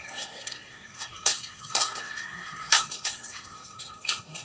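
A few sharp, short clicks or taps at uneven intervals about a second apart, over faint background.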